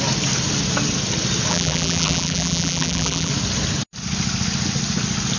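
A steady, low motor drone with a hiss over it, like an engine running; the sound cuts out for a moment about four seconds in.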